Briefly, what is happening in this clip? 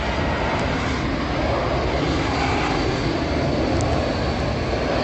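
Jet airliner engine noise.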